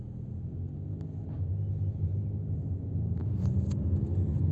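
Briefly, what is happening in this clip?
Car engine and road noise heard from inside the cabin, growing steadily louder as the car pulls away and gathers speed.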